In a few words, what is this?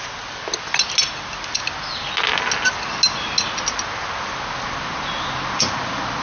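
socket wrench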